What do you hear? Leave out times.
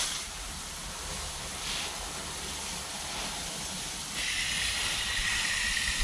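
Garden hose spray nozzle hissing as it showers water onto the soil of a newly planted raised garden bed.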